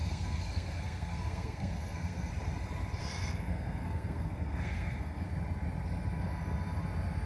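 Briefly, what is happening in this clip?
Two GE diesel locomotives, an ES44AC leading a Tier 4 ET44AC, running with a steady low rumble as they move slowly through a rail yard.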